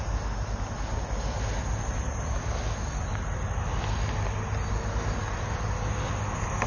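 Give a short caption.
Insects in the grass buzz with a steady, high, unbroken trill.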